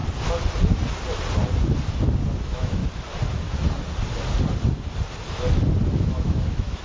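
Gusty wind buffeting the microphone on an open boat, a heavy uneven rumble that swells and dips, over the wash of choppy harbour water.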